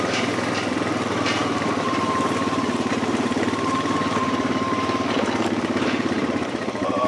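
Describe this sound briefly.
Four-wheeler (ATV) engine running steadily while towing a heavy homemade irrigator cart across a rough field.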